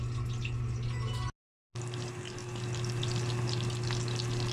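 Burger steak patties of ground meat and onion sizzling as they fry in shallow oil in a pan: a dense, continuous crackle that starts after a short break about two seconds in. A steady low hum runs underneath.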